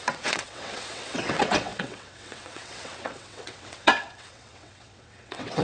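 Handling noises of a person sitting down in an armchair and working at a mixing desk: rustling and scattered clicks and knocks, with one sharp knock about three and a half seconds in, over a faint low hum.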